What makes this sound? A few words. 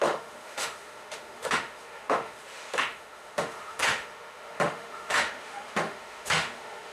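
hammer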